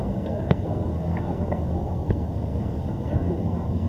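Small steel gearbox parts clicking as they are picked up and handled: two sharp metallic clicks about a second and a half apart, with a few fainter ticks between, over a steady low rumble.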